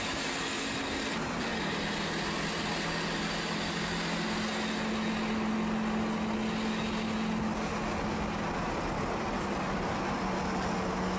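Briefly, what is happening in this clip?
Engine of a 1984 Audi 4000 race car heard from inside its stripped, caged cabin, running hard on track over road and wind noise.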